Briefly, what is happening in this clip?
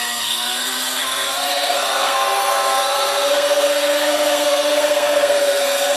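Handheld electric circular saw with a diamond blade cutting a granite countertop, a continuous motor whine with grinding.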